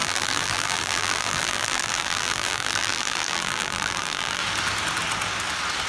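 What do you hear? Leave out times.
Model freight train rolling along the layout's track: a steady rattle of metal wheels on the rails and the locomotive's motor running.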